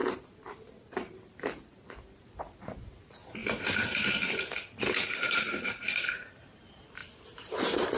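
Close-miked crunching and chewing of hard white sticks eaten by the spoonful. Scattered sharp crunches open, a denser, louder run of crunching follows from about three to six seconds in, and softer mouth sounds come near the end.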